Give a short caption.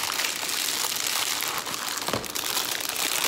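Clear plastic packaging wrap crinkling as it is handled and pulled off a boxed camera part by hand, with a few light clicks.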